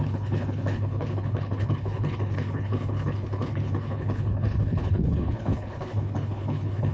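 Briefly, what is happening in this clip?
Maytag Heritage top-loading washing machine running, a steady low motor hum with a few louder bursts.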